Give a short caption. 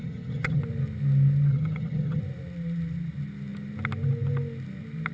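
Muffled underwater sound picked up by a GoPro in its waterproof housing on a deep-drop rig: a low hum that wavers up and down in pitch in slow swells, with scattered sharp clicks throughout.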